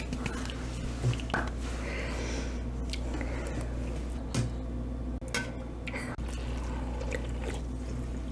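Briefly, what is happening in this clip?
Light handling sounds at a table: scattered sharp taps and clicks and short soft rustles over a steady low hum.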